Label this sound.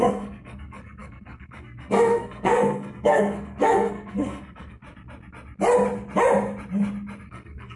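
dog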